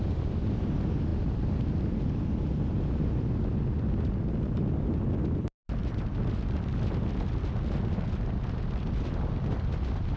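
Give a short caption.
Loud, steady low rumble of wind buffeting the microphone.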